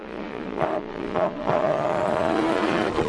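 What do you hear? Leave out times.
Sports car engines running hard at high revs, the engine note rising and falling as the cars accelerate.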